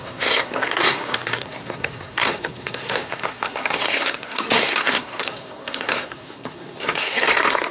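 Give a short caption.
Paper of a handmade gift bag being folded back and forth by hand into fan pleats.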